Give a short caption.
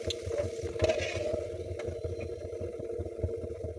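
Puris frying in hot oil in a metal wok.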